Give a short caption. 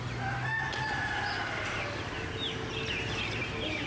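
Chickens calling.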